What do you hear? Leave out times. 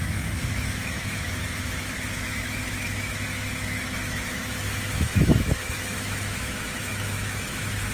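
Electric motors of a Lego Technic model whirring steadily as its arm is worked.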